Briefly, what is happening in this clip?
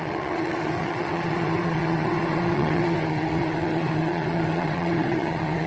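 Komatsu crawler bulldozer's diesel engine running steadily under load as the machine works through deep mud, with a steady engine drone.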